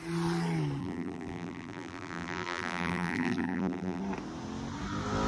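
Cars accelerating past one after another, each engine note swelling and then dropping in pitch as it goes by; the first is a Porsche 911.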